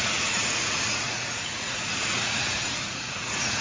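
Aerosol can of temporary basting spray adhesive hissing steadily as it is sprayed over the centre of a quilt layer, dipping briefly about two and a half seconds in.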